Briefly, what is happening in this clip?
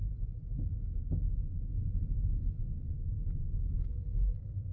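Car driving: a steady low rumble of engine and road noise.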